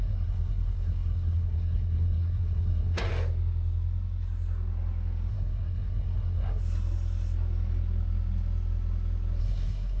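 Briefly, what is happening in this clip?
Kobelco excavator's diesel engine running steadily with a deep drone, with a few sharp knocks.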